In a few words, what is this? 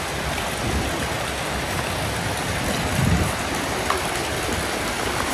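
river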